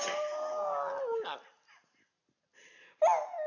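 Yorkshire terrier howling: one long, steady howl that drops in pitch and ends about a second in, then after a pause a second howl begins with a sharp start.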